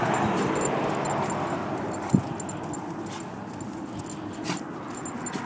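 A dog's collar tags and leash clip jingling in small scattered clicks as she walks on the leash, over a steady background hiss.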